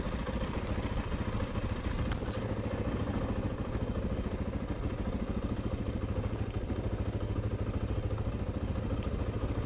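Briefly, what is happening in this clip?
Off-road vehicle engine running steadily at low revs on a rough downhill trail, with occasional knocks and rattles from the machine over the ground.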